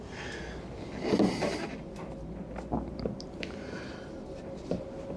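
Light clicks and taps of a combination spanner working the band clamp on a stainless exhaust tailpipe while the pipe is twisted into position, with one louder handling noise about a second in.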